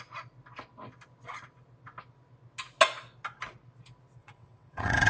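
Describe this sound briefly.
Metal clicks and clanks of a stand mixer's steel bowl and beater being fitted and handled.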